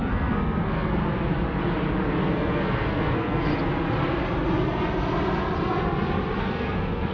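Twin-engine jet airliner passing low overhead as it comes in to land at LaGuardia. Its engines give a steady loud rumble, with a whooshing tone that sweeps down and then back up as it goes over.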